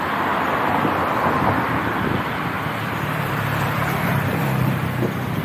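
Street traffic noise, with a motor vehicle's low engine hum swelling in about two and a half seconds in and fading near the end.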